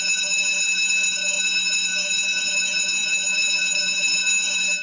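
A bell ringing without pause, steady and loud, then stopping about five seconds in and dying away.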